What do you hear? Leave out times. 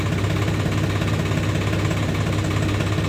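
Tractor's diesel engine idling steadily.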